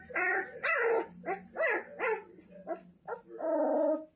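Young English Mastiff puppy yapping: a quick run of short, high barks about two a second, then one longer, rougher bark near the end.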